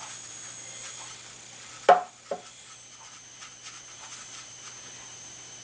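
Two sharp knocks, a loud one about two seconds in and a softer one half a second later, with a few faint small taps after them.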